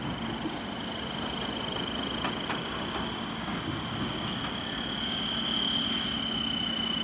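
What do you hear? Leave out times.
Diesel road-works machinery running steadily.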